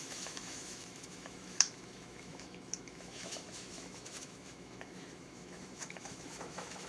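African grey parrot nibbling and tearing at a paper napkin held in a hand: faint rustling and scattered soft clicks. One sharp click comes about one and a half seconds in.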